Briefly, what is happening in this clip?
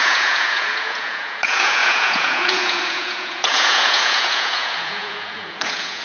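Rally of paleta cuir pelota.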